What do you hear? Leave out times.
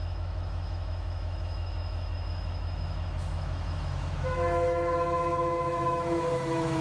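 An Indian Railways diesel locomotive hauling a passenger express approaches with a steady low rumble.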